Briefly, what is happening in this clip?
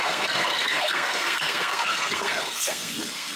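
Electric hand drill boring into an aluminum diesel fuel tank.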